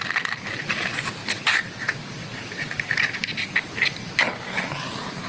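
Matchbox handled close up: a run of small clicks, rattles and scrapes as the box is opened, a match taken out and a match drawn across the striking strip, with several sharper scratches along the way.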